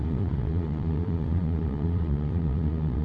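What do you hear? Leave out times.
Inside the cabin of an Airbus A320 during descent: a steady low roar of engines and airflow.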